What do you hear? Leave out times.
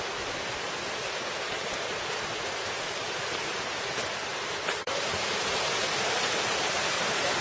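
Steady rushing of a shallow mountain stream running over rocks.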